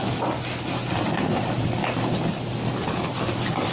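Lecture-room background during a pause: a steady low hum with a few faint knocks and shuffles scattered through it.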